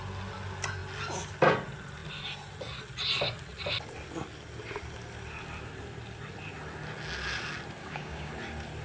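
Battery-powered toy train running on its plastic track, a steady low motor whir, with a few sharp clicks in the first two seconds and short scuffing noises about three to four seconds in.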